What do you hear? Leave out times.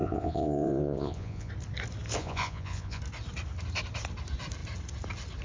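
Miniature schnauzer puppies and dogs at play: panting.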